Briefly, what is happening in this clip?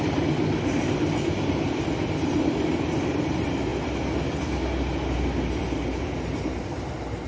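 Indonesian passenger train of stainless-steel coaches passing at close range.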